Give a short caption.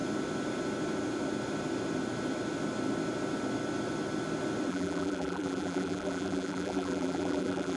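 Screen PlateRite 8100 platesetter running while it images plates: a steady machine whir with constant high whining tones from its spinning drum.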